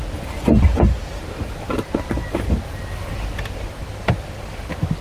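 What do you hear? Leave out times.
Hard plastic clicks and taps as a plastic mounting grid is set and pressed into the molded dashboard tray.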